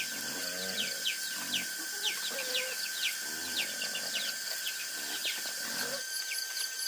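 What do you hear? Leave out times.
Insect chorus.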